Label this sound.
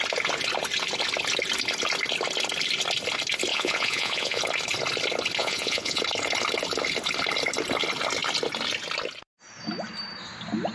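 coolant bubbles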